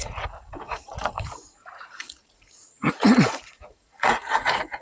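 Short wooden knocks and clatters of a bamboo pole worked against a bamboo raft in the water, the loudest a sharp knock about four seconds in.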